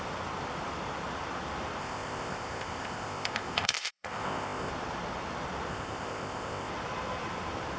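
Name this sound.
ambient noise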